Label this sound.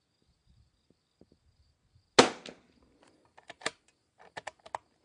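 rifle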